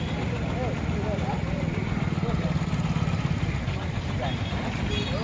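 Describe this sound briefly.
Loud outdoor noise of an engine running, with scattered voices of a crowd.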